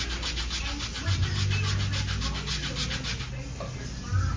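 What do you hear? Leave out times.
Gloved hands rubbing scrub over slick skin in quick, even strokes during a pedicure leg massage.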